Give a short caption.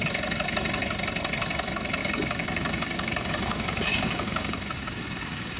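Vintage tractor engines running steadily under load as they pull ploughs through the soil.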